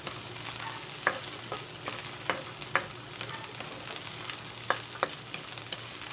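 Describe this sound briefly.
Ginger and onion sizzling in a little oil in a wok, stirred with a spatula that scrapes and taps the pan at irregular intervals over a steady sizzle.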